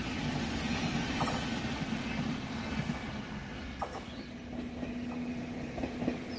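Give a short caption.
Indian Railways passenger train passing close by.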